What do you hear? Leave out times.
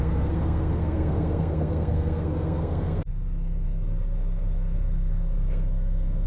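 Mack CH612's diesel engine idling steadily, first from beside the truck.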